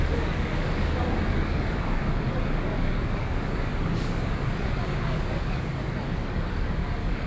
Roosevelt Road, Taipei - Soundwalk
walking out of the MR and the noise street, Sony PCM D50 + Soundman OKM II
1 July 2013, ~22:00